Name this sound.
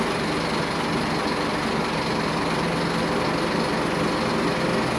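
bus engine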